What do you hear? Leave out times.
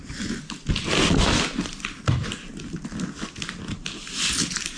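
Packing tape being peeled and torn off a cardboard shipping box, in irregular rasping strips, with cardboard crinkling and scraping.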